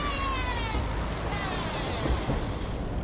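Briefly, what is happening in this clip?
Street traffic with vehicles passing.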